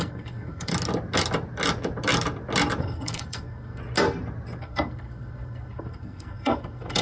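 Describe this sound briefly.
Ratcheting wrench clicking in quick runs as it backs out a hood-hinge bolt, with a few sharper knocks.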